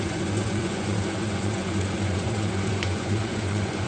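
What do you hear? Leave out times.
A steady low hum runs throughout, over a faint hiss from onions, capsicum and tomato frying in oil in a steel pan on a gas stove. There are a couple of faint ticks.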